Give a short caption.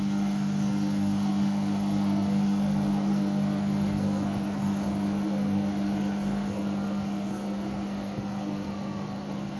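Hoover H-Wash 300 Plus inverter washing machine running with a steady motor hum.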